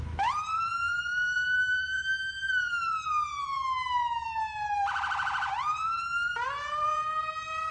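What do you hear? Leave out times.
Police car siren.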